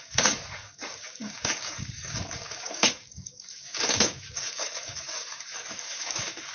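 Shiny metallic foil gift wrap crinkling and tearing as a present is unwrapped by hand, with about four louder rips in the first half.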